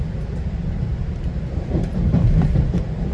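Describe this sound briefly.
Steady low rumble of a GO Transit bi-level passenger coach running along the track, heard from inside the car.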